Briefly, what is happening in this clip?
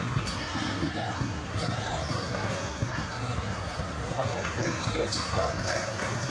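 A basketball bouncing on a hardwood gym floor during play, amid scattered shouts and chatter from players and spectators.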